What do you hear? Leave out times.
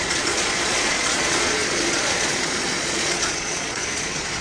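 Bachmann Peter Witt model streetcars running on the track: a steady whirr of small electric motors with a faint whine and frequent light clicks from the wheels on the rails.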